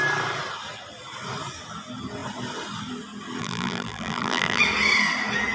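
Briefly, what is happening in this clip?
Motor scooter running at low speed as it rides around a cone course, its engine noise swelling and fading.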